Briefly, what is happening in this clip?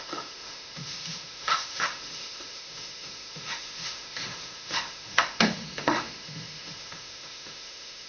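Diced onion sizzling in hot oil in a nonstick frying pan, with a steady high hiss. A spatula stirs it now and then, scraping and knocking against the pan in short, irregular strokes.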